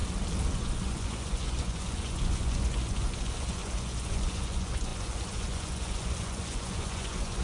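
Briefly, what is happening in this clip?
Steady rain falling, an even hiss of drops.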